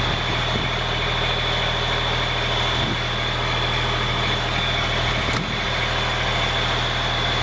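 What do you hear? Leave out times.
Diesel engine of a 2002 Freightliner FL80 Vactor truck running at a steady idle, heard up close, with a constant high-pitched whine over the engine note.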